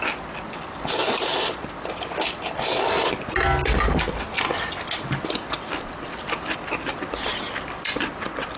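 Close-miked eating sounds: two loud slurps of ramen broth or noodles, then chewing with many small clicks and taps of a wooden spoon against a bowl and a pot.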